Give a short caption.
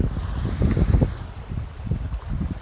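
Gusting wind buffeting the microphone with a low rumble, over small sea waves washing against a rocky shore.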